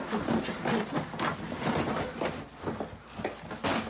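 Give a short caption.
A puppy and a person wrestling on a carpeted floor: irregular scuffling, knocks and rustling, with short vocal sounds mixed in.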